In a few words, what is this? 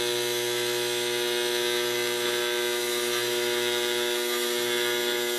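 TIG welding arc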